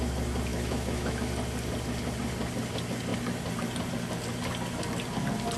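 Water sloshing and churning in a Whirlpool/Kenmore top-load washing machine tub as the agitator works the load, over a low machine hum that weakens about halfway through. The agitator is turning the load again after its agitator dogs were replaced.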